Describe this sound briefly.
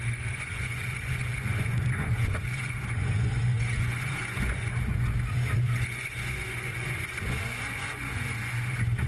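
Demolition derby car's engine running loud through short open exhaust stacks poking up through the hood, surging and easing off again and again with the throttle.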